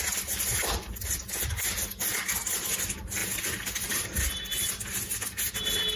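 Clear plastic pouch rustling and crinkling faintly as hands open it and slide out paper cards, with a sharper crinkle about half a second in.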